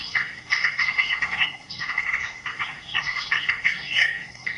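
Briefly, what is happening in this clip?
Small songbirds chirping continuously: a dense run of rapid, high repeated notes that goes on without a break.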